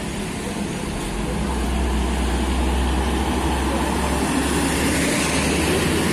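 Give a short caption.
Heavy diesel trucks in traffic.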